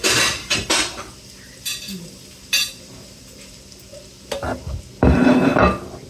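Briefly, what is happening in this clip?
Dishes and utensils being handled.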